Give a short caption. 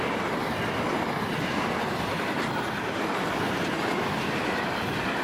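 Container wagons of a long freight train rolling past at speed: a steady noise of steel wheels on rail with a repeated clatter of wheels over the track.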